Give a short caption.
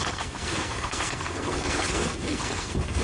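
Camping gear being handled and moved around: irregular rustling with scattered knocks and clicks.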